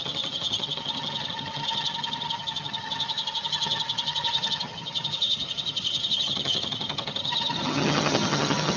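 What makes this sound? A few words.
lathe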